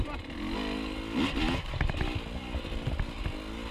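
KTM dirt bike engine running at low speed on a rough trail, revving up and dropping back briefly about one and a half seconds in. Sharp knocks from the bike over rough ground.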